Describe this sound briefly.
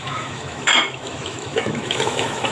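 Wooden spatula stirring meat strips through their cooking liquid in an aluminium pressure cooker pot: wet, irregular sloshing and scraping.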